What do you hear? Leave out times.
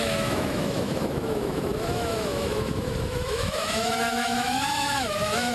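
FPV quadcopter's electric motors and propellers whining, the pitch rising and falling with the throttle, over rushing air noise, heard from the camera on board.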